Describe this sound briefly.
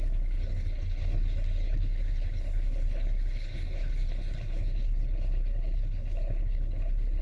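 ATV engines idling with a steady low rumble.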